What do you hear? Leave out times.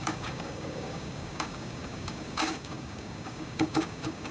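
Sharp plastic clicks, about half a dozen and irregularly spaced.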